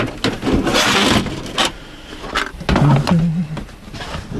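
Hand tools being handled and sorted: scattered clinks and knocks, a rustling scrape about a second in, and a sharp knock about three seconds in.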